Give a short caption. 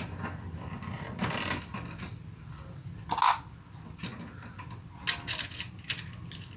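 Screwdriver and metal receptacle parts being handled while a wall outlet is wired and fitted into its metal box: scattered small clicks, taps and scrapes.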